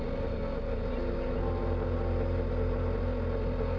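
Motorboat engine running steadily with a loud low drone; its note shifts slightly about one and a half seconds in.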